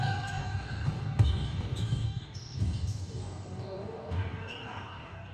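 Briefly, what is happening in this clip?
A basketball bouncing on a hardwood gym court, with repeated dull thumps. Sneakers squeak in short high chirps and players call out, all ringing in a large hall.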